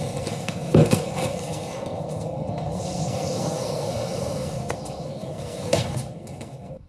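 Knocks and handling noise as a large plastic plant pot is carried in and set down on a tile floor: one sharp knock about half a second in, a smaller one near the end, over a steady low rustle that stops abruptly.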